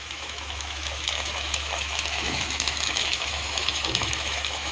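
Freshly added chopped tomatoes and onions sizzling and crackling in hot groundnut oil in a pan, with many fine pops over a steady hiss that builds up over the first second or two.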